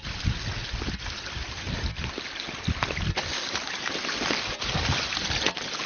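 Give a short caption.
A small stream trickling and splashing over stones, a steady hiss, with irregular low thumps of footsteps and camera handling.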